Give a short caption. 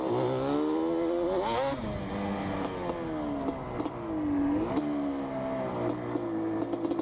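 Yamaha Banshee quad's 350cc twin-cylinder two-stroke engine, on Toomey T5 replica drag pipes and twin Keihin 28 mm carburettors, revving hard under riding load, its pitch climbing and dropping back again and again through the gears with steadier stretches between.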